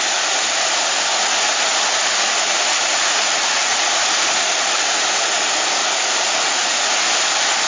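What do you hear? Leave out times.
A waterfall cascading over rocks: white water rushing in a steady, loud hiss.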